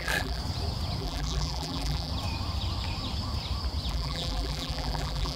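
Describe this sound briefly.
Outdoor rural ambience.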